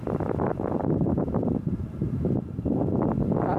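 Wind buffeting the microphone in loud gusts, easing briefly a little past the middle.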